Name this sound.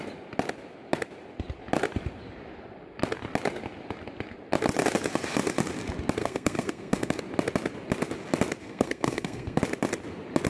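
fireworks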